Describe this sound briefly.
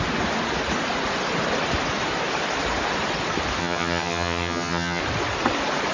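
Steady rush of a shallow rocky stream, water running over stones.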